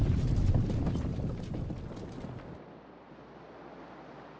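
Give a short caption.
The deep rumble of a motorboat explosion dying away.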